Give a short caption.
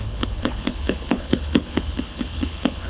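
PSB7 spirit box sweeping the AM band at 250 ms per station and played through a small speaker.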